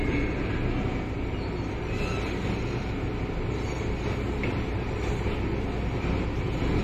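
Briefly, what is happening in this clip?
Inside a moving Hong Kong MTR Island Line M-Train car.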